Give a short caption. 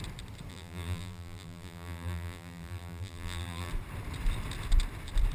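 A person's footsteps walking through knee-high wet pasture grass, a steady rhythm of low thumps, with grass swishing against the legs.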